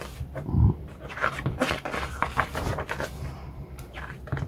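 Glossy pages of a book being handled and turned: soft paper rustles and slides, with a short low sound about a second in.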